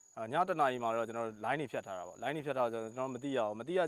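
A man talking to the camera, his speech starting after a brief pause, over a steady high-pitched drone of insects from the surrounding forest.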